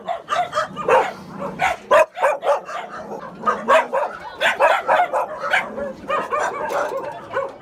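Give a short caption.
Many caged dogs barking and yelping at once, short sharp calls mixed with longer wavering ones, overlapping without let-up.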